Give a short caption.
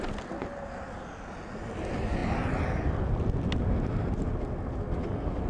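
Super 73 R-Series electric bike rolling over concrete.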